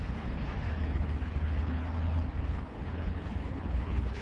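Steady low outdoor rumble with an even hiss over it, and a brief faint tick about four seconds in.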